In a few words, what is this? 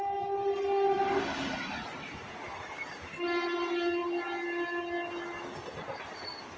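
train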